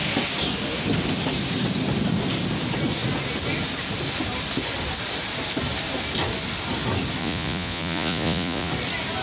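Heavy rain pouring on the coach roof and platform of a moving passenger train. Near the end, the steam locomotive's whistle starts a long, loud, low chime-like blast.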